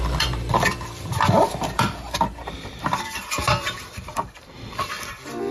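Irregular sharp clicks and clinks of small hard objects being handled, about one or two a second.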